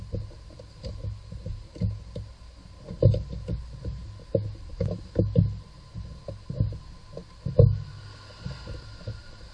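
Irregular knocks and clunks of a socket being worked by hand on a bolt in a car's engine bay, metal tool and plastic parts bumping together. The loudest thump comes about seven and a half seconds in.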